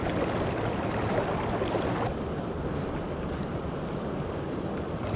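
Swift, riffled river current rushing steadily past close by, a continuous wash of moving water.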